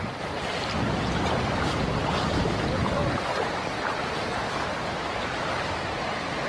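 Steady rush of swollen brown floodwater pouring over a weir and racing down a flooded river, with wind noise on the microphone. The deep rumble eases about three and a half seconds in.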